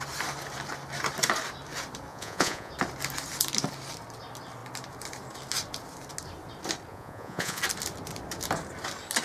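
Clear plastic bags of model-kit parts crinkling and rustling as they are picked up and moved about in a cardboard box, with light irregular clicks and taps of the parts against each other and the box.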